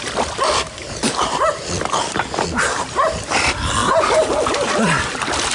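A dog giving short, quick yelps and whines, several a second, each rising and falling in pitch, with water splashing.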